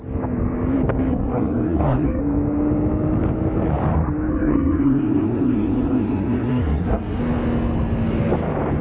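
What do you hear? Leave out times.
Small sport motorcycle engine under way, its pitch rising and falling with throttle and gear changes, with wind rushing over the microphone.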